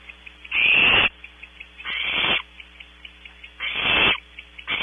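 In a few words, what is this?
barn owl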